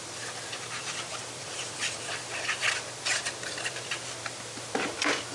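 Hands handling paper pieces and a plastic glue bottle over a scrapbook page: faint rustling and scratching with small clicks, and one sharper tap near the end.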